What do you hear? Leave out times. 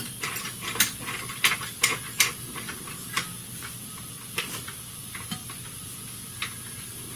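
Irregular sharp metallic clinks and taps of a wrench against a steel nut, bolt and the car's subframe as the nut is held and the bolt worked in, some coming in quick clusters.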